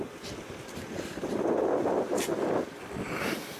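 Wind buffeting the microphone in a rough, uneven rumble, rising to a stronger gust in the middle.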